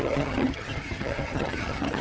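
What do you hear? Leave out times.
Mountain bike ridden over a rough, technical dirt trail, heard on a GoPro's built-in microphone: tyres rumbling with frequent knocks and rattles from the bike as it hits roots and rocks.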